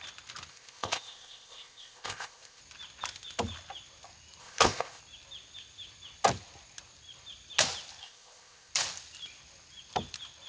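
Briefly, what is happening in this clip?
A machete chopping felled branches.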